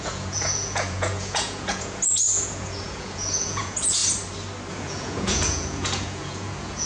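Newborn baby monkey giving thin, high-pitched squeaks, the two loudest about one and a half and three and a half seconds in, with a few soft clicks between them.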